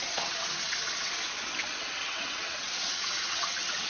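Bathroom sink tap running steadily, the stream splashing over a guinea pig's wet fur held beneath it and into the basin.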